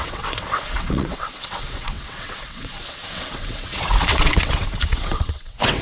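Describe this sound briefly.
Footsteps through tall dry grass, with the stalks swishing against the walker and a low rumble on the microphone.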